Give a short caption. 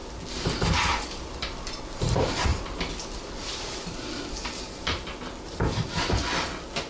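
Chef's knife cutting raw chicken breast into chunks on a wooden chopping board.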